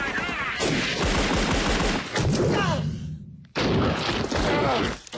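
Battle gunfire: rapid rifle and machine-gun fire in dense volleys, with men yelling over it. The sound drops away almost to nothing about three seconds in, then the firing and yelling come back loud.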